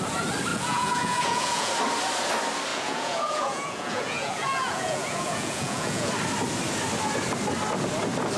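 Vekoma mine-train roller coaster train running along its track: a continuous rattle and rush of noise, with riders' voices over it and a thin steady tone for about two seconds near the start.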